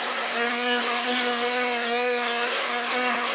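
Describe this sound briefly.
Naturally aspirated pulling tractor's engine running flat out under load as it drags the sled.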